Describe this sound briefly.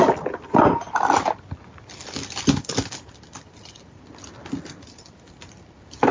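Jewelry being handled and set down on a cloth-covered surface.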